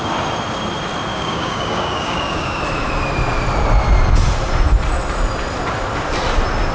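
Metro train braking as it comes into the station: a high motor whine falls slowly in pitch, then from about halfway a heavier low rumble of the wheels builds, with brief high squeaks.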